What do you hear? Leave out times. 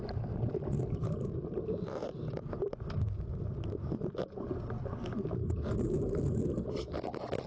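A diver's breathing heard underwater.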